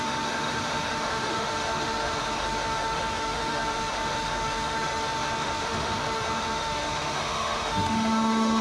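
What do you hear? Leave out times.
Wood sawdust pallet hot press machinery running: a steady mechanical hum made of several tones over a bed of noise.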